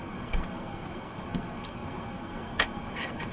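Handling noise from a computer power supply being taken apart: about five sharp, separate clicks and light knocks of its steel casing and wiring, the loudest about half a second in and about two and a half seconds in.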